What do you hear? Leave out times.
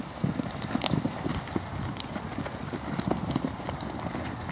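Hooves of a small mob of sheep trotting and shuffling on hard dirt: a run of light, irregular knocks.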